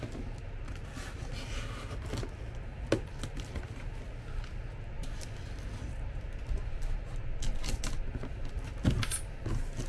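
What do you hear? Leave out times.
Plastic stretch film being slit with a knife and pulled off a cardboard box.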